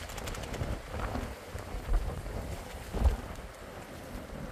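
Strong gusting wind buffeting the microphone in a rumble, with rain, and a couple of brief higher sounds about one and three seconds in.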